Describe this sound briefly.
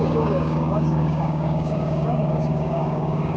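An engine idling steadily with a low, even hum.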